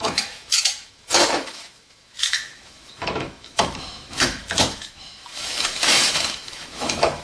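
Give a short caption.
Irregular knocks, clicks and clinks of hand tools working on a plumbing fitting in an open wall cavity, broken by longer stretches of scraping and rustling handling noise.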